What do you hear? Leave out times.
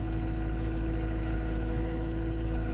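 Cat 259D compact track loader's diesel engine running steadily under load while it works its grapple, with its back-up alarm beeping in runs of regular beeps.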